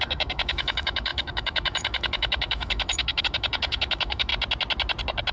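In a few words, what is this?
spirit box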